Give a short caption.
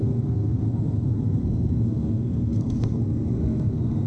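Cabin noise of a jet airliner climbing after takeoff, heard from a window seat beside the engine: the turbofan engines' steady low rumble with a constant hum.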